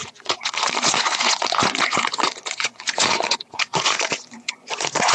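Foil wrapper of a 2015 Panini Prestige football card pack being torn open and crinkled by hand, in a run of irregular crackling bursts over several seconds.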